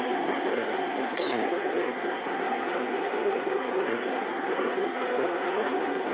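Portable induction hot plate running with a steady hum, with a single short beep about one and a half seconds in as its heat setting is raised.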